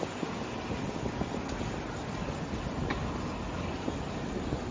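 Steady rumble of wind and road noise from a bicycle riding along a city street, with traffic mixed in.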